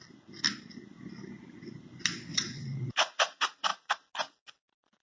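Slicker brush raking through a Lhasa Apso's long coat: a few scattered scratches, then about three seconds in a quick run of about eight short scratchy strokes, about five a second. Under the first three seconds runs a low rumble that stops when the fast strokes begin.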